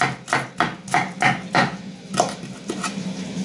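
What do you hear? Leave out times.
Kitchen knife chopping a white onion on a wooden cutting board.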